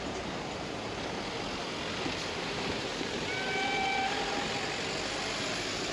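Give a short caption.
TY42 2-8-0 steam locomotive working its train away: a steady rush of steam and exhaust.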